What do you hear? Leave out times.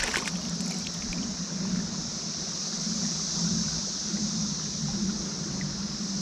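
Water moving around a paddled boat on a creek over a steady hiss.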